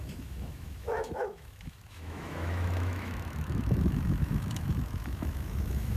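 Mountain bike riding along a trail: a low rumble of riding noise that grows louder from about halfway through, with a brief double squeak about a second in.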